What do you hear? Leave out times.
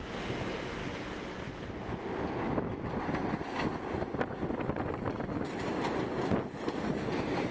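A New York City subway train of Redbird R33/R36 cars running past along the station platform: a steady loud rumble and clatter of steel wheels on the rails.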